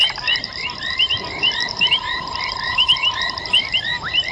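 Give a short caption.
Dense night chorus of frogs at a waterhole: many fast, high-pitched calls overlapping.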